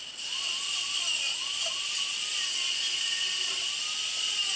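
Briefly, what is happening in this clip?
Electric angle grinder running steadily as it is worked over a metal bench frame, its high whine wavering in pitch as it is pressed on and eased off.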